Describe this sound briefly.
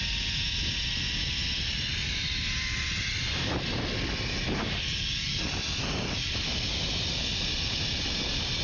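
Zip line trolley's pulley wheels running along the steel cable with a steady whine, over loud wind rush on the microphone.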